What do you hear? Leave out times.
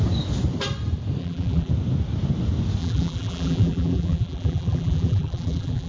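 Motorcycle riding through city traffic: steady engine and road noise with wind buffeting the microphone.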